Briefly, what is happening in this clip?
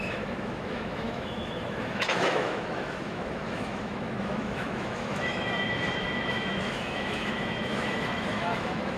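Container-laden freight flat wagons rolling past at speed, a steady noise of wheels on rail.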